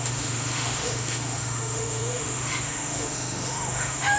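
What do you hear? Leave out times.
Outdoor ambience with a low steady hum and scattered short bird chirps.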